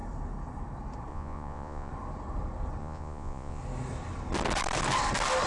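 Low, steady road and engine rumble of a moving car. About four and a half seconds in, a much louder, harsh noise with a steady tone in it cuts in suddenly and holds.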